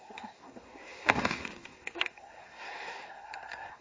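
A flock of hens clucking, one drawing out a long steady call through the second half. A short louder knock about one and a half seconds in.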